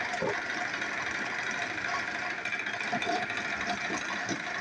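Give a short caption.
Small electric motors of two coupled TrackMaster battery-powered toy train engines whirring as they strain against each other on plastic track in a test of pulling strength.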